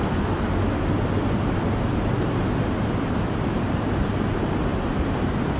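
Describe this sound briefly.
Steady rushing noise with no distinct events.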